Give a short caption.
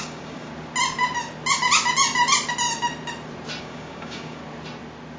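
Standard poodle chomping on a squeaky plush toy, making bouts of rapid high squeaks.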